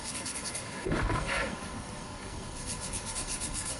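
A small hand file rasping on a plastic model-kit part in quick, light strokes, about eight a second, in two short runs, filing a rough spot flat so the glue will hold. About a second in, a brief louder knock, like the part or the tool being bumped or set down, interrupts the filing.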